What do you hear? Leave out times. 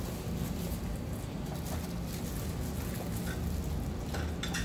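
Scattered crackles and crunches of fried chicken being chewed and handled with plastic-gloved hands.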